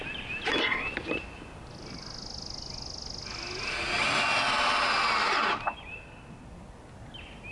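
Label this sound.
drill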